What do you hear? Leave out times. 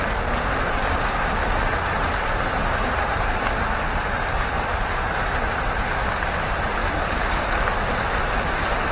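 Many vertical jets of a park fountain falling back into the basin: a steady rush of splashing water, with a low rumble underneath.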